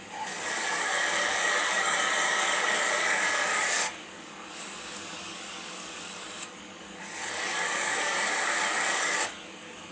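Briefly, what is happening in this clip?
Vacuum suction running through a 3D-printed dust-extraction shroud for a CNC milling machine.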